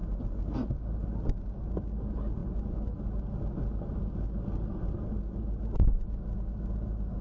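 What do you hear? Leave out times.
Car driving: steady low engine and road rumble.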